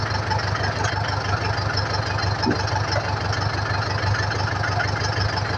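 Tractor engine running steadily at an even idle, with one short knock about two and a half seconds in.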